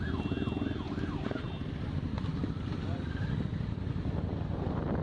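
Many motorcycle engines running together in a low, steady rumble. A siren warbles fast, rising and falling about three times a second, and stops about one and a half seconds in.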